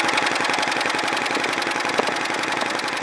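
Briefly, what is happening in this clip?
Electric starter cranking a 1993 Sea-Doo GTS's Rotax 587 two-stroke twin over for a compression test on the PTO-side cylinder. It makes a loud, fast, even chuffing as the cylinder builds to 149 PSI, a good, even cold compression.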